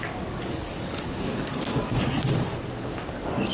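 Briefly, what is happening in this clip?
Soft scrapes and clicks of a wooden stick scraping polyester putty onto a plastic spreader and knocking against a tin can. Birds chirp now and then in the background.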